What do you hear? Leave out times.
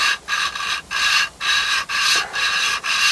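Valve lapping on a Briggs & Stratton flathead engine.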